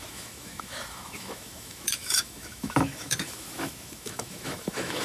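Mostly quiet, with a few faint clicks and taps of a metal spoon against a small glass cup: a couple about one and a half seconds in and a few more around two and a half seconds in.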